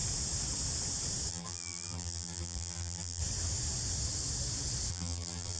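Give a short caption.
Steady high-pitched drone of insects in the forest.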